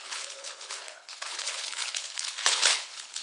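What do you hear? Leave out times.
Plastic courier packaging crinkling and rustling in close, dense crackles as it is handled and cut open with scissors.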